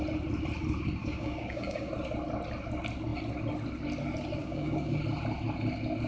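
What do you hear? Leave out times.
Boat engine running steadily under the hiss of wind and water.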